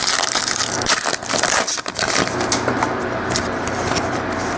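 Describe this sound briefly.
A 2015 Contenders football trading-card pack being torn open, its wrapper crinkling and the cards rustling as they are pulled out.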